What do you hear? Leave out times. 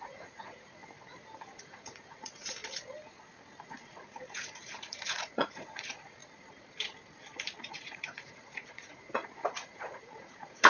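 Kitchenware clinking and knocking on a worktop as bowls, jars and utensils are handled: scattered clicks and knocks.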